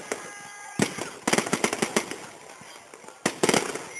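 Aerial fireworks shells bursting: sharp bangs in quick clusters, several a second, with short gaps between the volleys.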